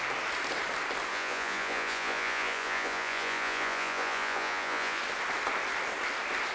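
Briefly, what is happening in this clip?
A large standing audience applauding steadily, a dense continuous clatter of many hands clapping in a hall.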